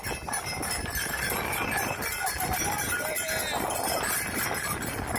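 Horses and a wooden horse-drawn cart moving close by: irregular hoof clops and knocks, with harness bells ringing now and then. A crowd is talking underneath.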